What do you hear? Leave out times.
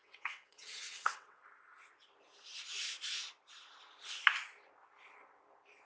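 Packaging rustling and crinkling in irregular bursts as the keyboard's black wrap and the box inserts are handled and slid out of a cardboard box.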